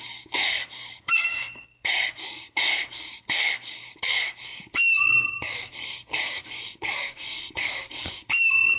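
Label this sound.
recorder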